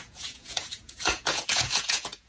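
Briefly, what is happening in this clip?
A deck of oracle cards being shuffled by hand: quick, irregular flicks and slides of card stock.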